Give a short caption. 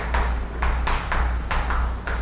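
Chalk writing on a blackboard: a quick, irregular run of sharp taps and short scrapes as numbers and brackets are chalked up, over a steady low hum.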